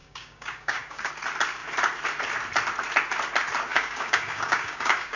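Congregation applauding: a few scattered claps that build within a second into dense, steady applause.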